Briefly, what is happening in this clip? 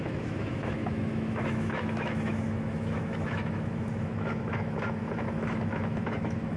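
Hitachi 200-class excavator's diesel engine running steadily.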